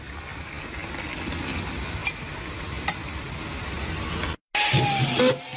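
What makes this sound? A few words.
screw gun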